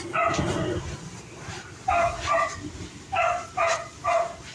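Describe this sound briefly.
A small dog barking in short, high yaps.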